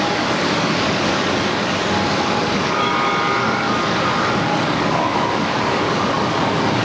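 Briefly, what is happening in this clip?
Steady rushing background noise of a concrete underground tunnel.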